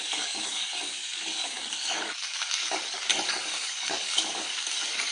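Food sizzling in hot oil in a pan, with a utensil stirring it and clicking against the pan now and then.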